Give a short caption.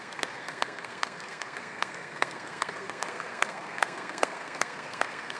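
Audience applauding steadily, with many individual sharp claps standing out from the general clapping.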